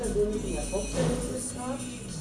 isenbeck-deele - internationales restaurant isenbeck-deele, hamm
internationales restaurant isenbeck-deele